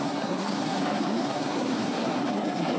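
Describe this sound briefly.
Helicopter turbine and rotor noise, loud and steady, as helicopters lift off from the helipad and fly low past.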